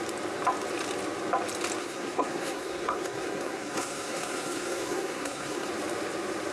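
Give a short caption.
Minced beef sizzling in a non-stick frying pan, stirred with a wooden spatula that clicks and scrapes against the pan.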